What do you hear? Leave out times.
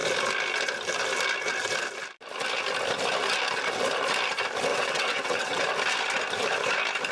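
Hand-cranked coffee pulper turning, fresh coffee cherries rattling through its drum in a dense, steady clatter as the skins are stripped from the beans.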